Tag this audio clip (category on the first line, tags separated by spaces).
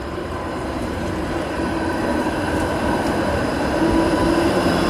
Sound effects > Vehicles
rain tampere tram